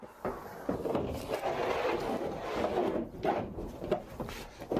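A large thermal van lining sheet being manoeuvred into the van and pressed against the side wall: a continuous scraping rub of the sheet against the van's panelling, with a few knocks as it bumps into place.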